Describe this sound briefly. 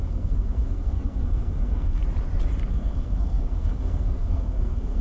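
Cabin noise inside a Boeing 737 jet airliner: a steady, deep rumble.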